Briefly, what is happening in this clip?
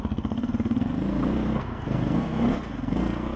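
KTM dirt bike engine running under throttle, its pitch rising and falling as the rider blips and eases off over rocks.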